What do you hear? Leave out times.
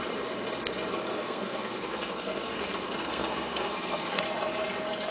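Steady bubbling and trickling of water in running aquariums, from their filters and aeration, with a faint hum and three small clicks.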